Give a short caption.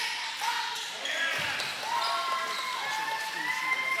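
Basketball bouncing on the court floor as it is dribbled and played, under spectators' and players' voices and shouts that carry on without a break.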